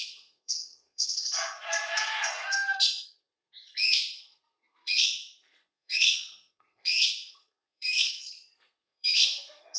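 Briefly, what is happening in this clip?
A pair of lovebirds calling.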